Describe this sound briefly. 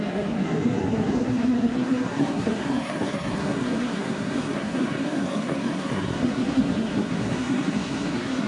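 PKP Intercity EP07 electric locomotive and its passenger coaches rolling past.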